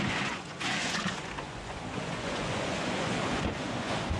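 Ice rattling and shifting in an Igloo cooler as a fish is pushed down under it, over steady wind noise on the microphone. About three and a half seconds in, a single sharp knock as the cooler lid is shut, followed by a couple of softer thumps.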